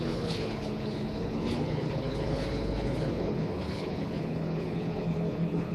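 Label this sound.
bus engine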